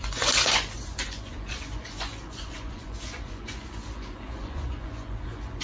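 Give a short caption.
Plastic yogurt pot and spoon being handled as the yogurt is scooped out.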